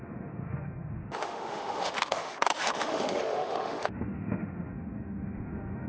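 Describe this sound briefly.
Skateboard wheels rolling on rough asphalt, broken by clusters of sharp wooden clacks: the tail popping, the wheels or tail knocking a concrete parking block, and the board landing as no-complies are tried off the block.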